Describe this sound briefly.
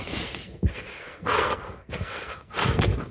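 Boot kicks thudding against a broken tree stump.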